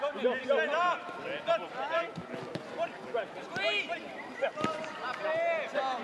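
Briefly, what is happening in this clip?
Footballers' voices shouting and calling to one another across the pitch during open play, with a few sharp knocks of the ball being kicked.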